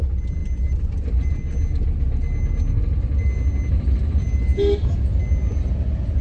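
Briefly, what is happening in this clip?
Car ride heard from inside the cabin: a steady low rumble of engine and road noise.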